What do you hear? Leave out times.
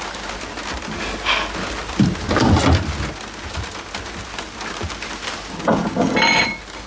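Hard objects being knocked and set down.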